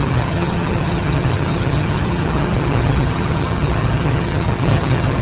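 Scania P360 garbage truck's five-cylinder diesel engine running steadily with a low, even hum, with a brief high hiss about two and a half seconds in.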